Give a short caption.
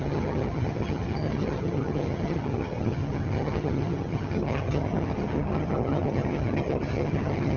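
Diesel passenger train running on the line, heard from an open carriage window: a loud, steady rumble of wheels on rail with wind noise, irregular clicks over rail joints, and a thin, high, steady whine throughout.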